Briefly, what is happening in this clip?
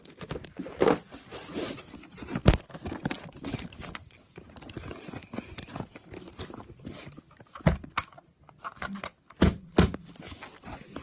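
Packaging being torn open and handled during an unboxing: irregular bursts of tearing and rustling, with sharp knocks scattered through and short pauses between.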